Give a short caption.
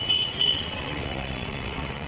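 Street traffic noise: a steady low rumble of passing vehicles.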